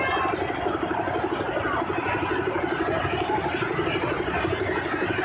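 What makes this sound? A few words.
vehicle engine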